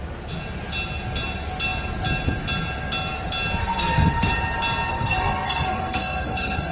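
Diesel switcher locomotive's bell ringing at an even pace, about two strokes a second, starting just under half a second in.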